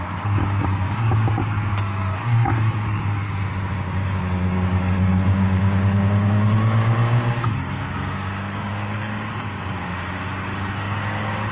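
Motorcycle engine running under a rider's helmet with wind noise. About halfway through the revs climb steadily for a few seconds, then drop back abruptly as the throttle is eased, and the engine runs on steadily.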